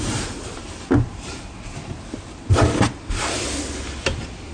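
Soft cloth rustling as folded cloths are laid and pressed into an open drawer, with a few light knocks against the drawer: one about a second in, two close together near three seconds and one near the end.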